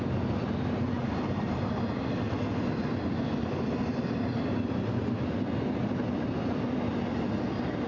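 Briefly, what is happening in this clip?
Double-stack intermodal freight train rolling steadily past: the loaded well cars' wheels rumble and clatter on the rails.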